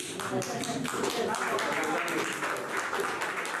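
Scattered hand clapping from a small audience, a run of quick irregular claps, over chatter and voices.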